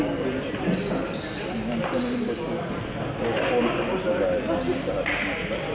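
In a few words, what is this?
shoe squeak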